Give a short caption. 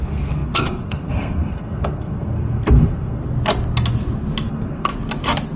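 Pliers working the pivot pin at a motorcycle's footpeg mount: sharp, irregular metal clicks and ticks.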